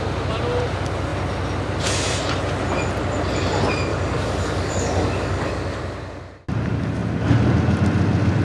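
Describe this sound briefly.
A narrow-gauge diesel locomotive hauling passenger coaches past, its engine running over the clatter of wheels on the rails.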